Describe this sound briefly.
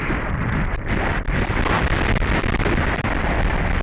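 Wind rushing over the onboard camera microphone of a Flyzone Calypso RC plane in flight, with its electric motor and propeller running underneath.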